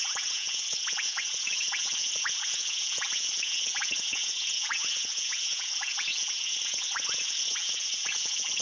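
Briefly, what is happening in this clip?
A steady, high-pitched chorus of night-calling animals, with many short clicks scattered through it.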